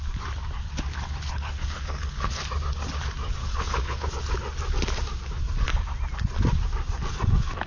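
Bernese mountain dog panting quickly and evenly close by, over a steady low rumble. Two louder low thumps come near the end.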